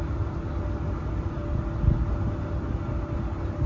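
Steady low background rumble with a faint steady hum, and a soft low thump about halfway through.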